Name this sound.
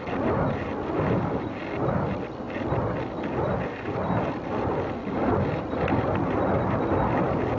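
fire poi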